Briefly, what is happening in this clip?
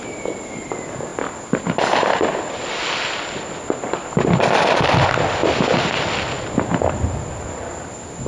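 Fireworks and firecrackers going off repeatedly, with many separate sharp bangs and pops.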